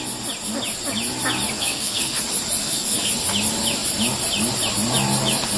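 Insects chirring in the countryside: a fast, evenly pulsing high trill, with a short downward chirp repeating about twice a second and soft low calls underneath.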